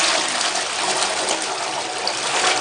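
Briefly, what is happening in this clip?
CEC Montrouge close-coupled toilet flushing.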